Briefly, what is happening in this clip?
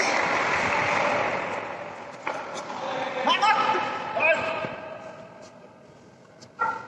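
Indistinct men's voices calling out inside an empty steel cargo hold, with a few sharp knocks between the calls.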